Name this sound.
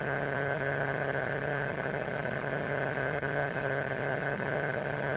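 power drill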